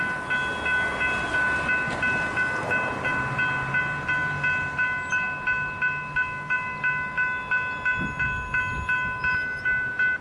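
Railroad grade-crossing warning bell ringing rapidly, about three strikes a second, while the crossing gates come down, signalling an approaching train. The ringing cuts off about ten seconds in, once the gates are down.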